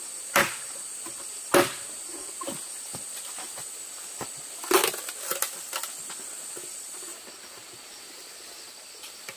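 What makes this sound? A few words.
tool strikes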